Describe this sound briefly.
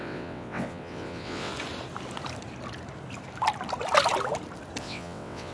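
Shallow river water sloshing and trickling around a steelhead held on a rope stringer.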